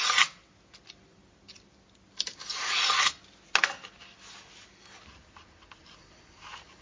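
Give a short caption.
A blade drawn through leather along a steel rule.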